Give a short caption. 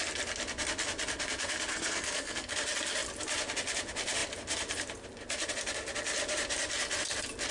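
Dry crispy fried onions shaken out of a canister and pattering onto a casserole.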